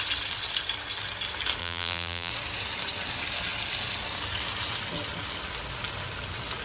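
Masala-coated bangda (Indian mackerel) sizzling in hot oil on an iron tawa as the fish are laid in one by one. The sizzle is loudest at first, then settles to a steady hiss.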